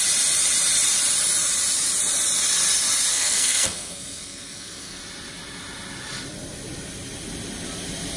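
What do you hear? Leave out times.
CNC plasma cutter's 100-amp plasma arc cutting 20 mm steel plate, a loud, steady high hiss.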